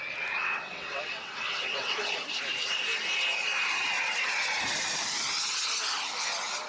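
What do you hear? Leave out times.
Kingtech turbine of a Pilot Kit Predator model jet making a low pass.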